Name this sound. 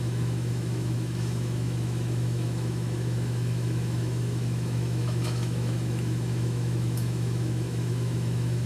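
motor hum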